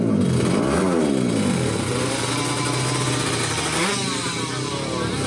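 Drag-racing motorcycle engine at the start line, revved up and down twice, then running steadily with a short sharp throttle blip about four seconds in.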